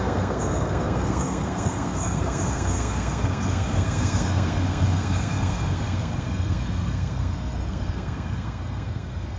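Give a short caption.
Class 153 diesel multiple units pulling away from a platform.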